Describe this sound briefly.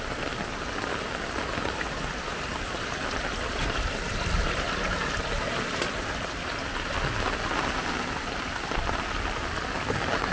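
Steady rain falling: an even hiss, with a couple of faint knocks.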